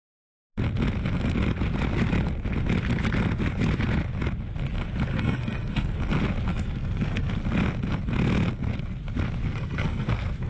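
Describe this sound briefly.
A bicycle being ridden on a gravel track, with a steady rush of wind on the microphone and tyre noise.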